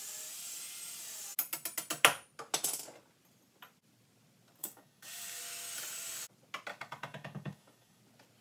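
A cordless drill with a long bit boring down into the dolly's timbers in two runs. Each steady run of the motor is followed by a burst of rapid clicking, several clicks a second. There are a couple of single knocks between the runs.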